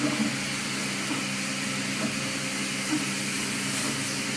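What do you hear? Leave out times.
A steady low mechanical hum with a light hiss, from a motor or appliance such as a fan.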